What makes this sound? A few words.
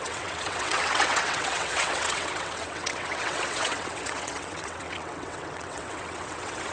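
water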